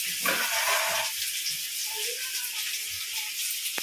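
Steady, faint sizzling of food frying in a steel kadhai on a gas stove.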